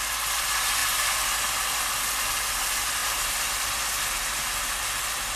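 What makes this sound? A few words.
pouring water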